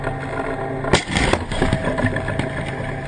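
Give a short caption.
Tank engine running steadily.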